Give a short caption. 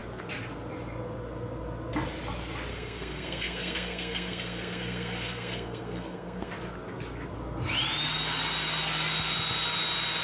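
Steady low hum of an M7 railcar restroom, with a few scattered knocks.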